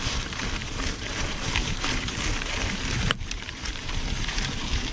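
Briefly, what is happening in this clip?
Mountain bike rolling along a dirt and gravel road: a steady crackling rush of tyre noise mixed with wind noise on the camera's microphone.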